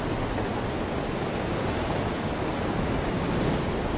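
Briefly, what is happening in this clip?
Steady rush of rain and wind, with wind buffeting the microphone.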